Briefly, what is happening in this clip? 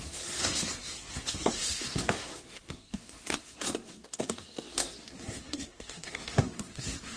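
A cardboard box being handled and opened: irregular scraping and rustling of cardboard, with many knocks and taps.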